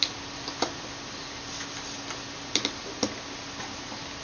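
A few faint, scattered small metallic clicks and ticks as tiny screws are tightened into the case of a camera lens shutter unit, over a faint steady hum.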